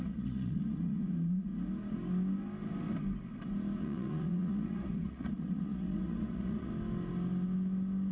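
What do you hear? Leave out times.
A 331 cubic-inch stroker small-block Ford V8 in a Fox-body Mustang, heard from inside the cabin, revving and accelerating hard on a drag-strip run.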